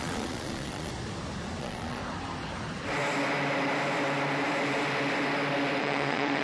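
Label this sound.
aircraft engine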